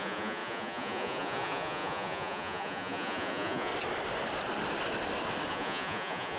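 Sea washing against a rock ledge: a soft, steady wash of water that swells slightly around the middle.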